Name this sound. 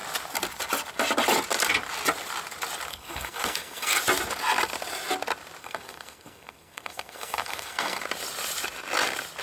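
snow shovel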